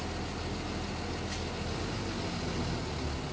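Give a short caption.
A Mitsubishi Fuso bus's diesel engine, heard from inside the passenger cabin, idles steadily while the bus waits.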